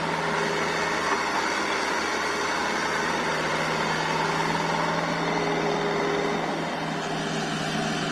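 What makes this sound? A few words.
excavator engine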